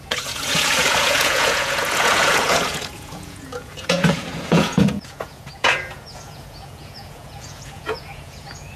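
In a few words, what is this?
pouring water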